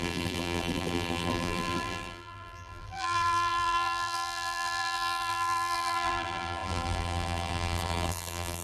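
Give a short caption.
Indian Railways express coaches rolling past with a steady rattle and clatter of wheels on the rails.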